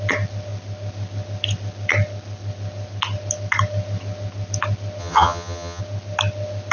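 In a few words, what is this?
clicks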